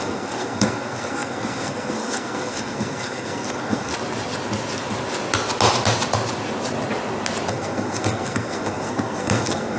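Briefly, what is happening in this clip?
Hands working bread dough on a silicone baking mat: kneading, rolling it out with a rolling pin and pressing it flat.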